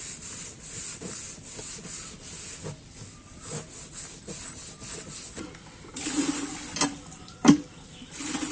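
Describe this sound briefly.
Small fish being scaled and cut on a boti, a curved blade on a stand: repeated scraping and rubbing of blade on fish.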